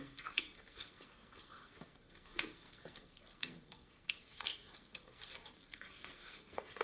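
Close-miked eating sounds: wet, irregular mouth clicks and lip smacks of two people chewing a cooked mushroom dish by hand. It opens with a short hummed "mm" that falls in pitch, and a sharp click about two and a half seconds in is the loudest.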